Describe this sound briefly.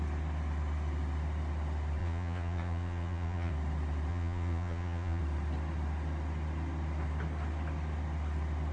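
Kobelco SK135SR excavator's diesel engine running at working revs while it digs and loads concrete rubble, with a few sharp knocks of broken concrete.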